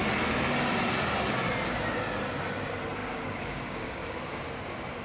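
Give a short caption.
Street traffic dominated by a bus engine.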